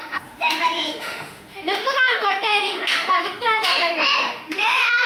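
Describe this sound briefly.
Young children's high-pitched voices overlapping in a group as they play a hand-clapping circle game, with a few sharp hand claps among them.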